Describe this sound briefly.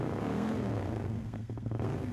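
2009 Aprilia Tuono 1000R's V-twin running through Mivv carbon fibre exhaust cans with the baffles removed.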